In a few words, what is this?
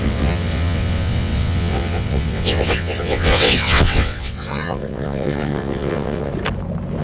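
water splash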